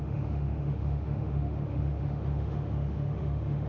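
Engine of a river launch boat running at steady cruising speed, heard from on board as a constant low drone.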